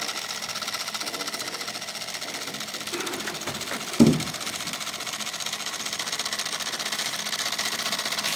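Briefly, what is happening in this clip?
Small DC hobby motor running steadily, driving a toy car's axle through a 3-to-1 reduction, with a continuous mechanical whine.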